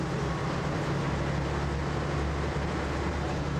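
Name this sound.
vehicle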